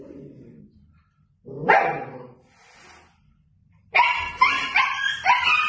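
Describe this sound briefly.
Husky puppy barking.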